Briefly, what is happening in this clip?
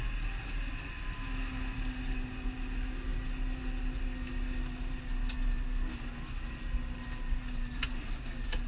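Massey Ferguson 6480 tractor's six-cylinder diesel engine running steadily at road speed, heard inside the cab.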